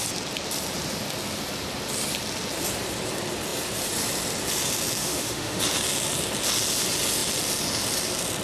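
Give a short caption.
Fatty beef large intestine and tripe sizzling on a wire grill over charcoal.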